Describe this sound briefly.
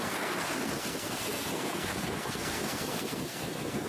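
Wind buffeting the camera microphone over small waves washing onto a sandy beach.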